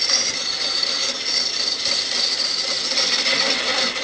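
A turning gouge cutting the outside of a spinning wooden vessel on a wood lathe: a steady hiss of shavings coming off the wood.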